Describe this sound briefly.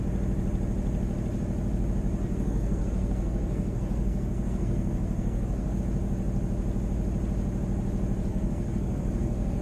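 Sailboat's auxiliary engine running steadily at low revs while the boat motors through the harbor, a constant hum over a low rumble.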